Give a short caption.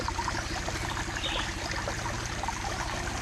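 Sparrow satay skewers grilling over wood embers: a steady fine sizzle and crackle, with now and then a sharper pop.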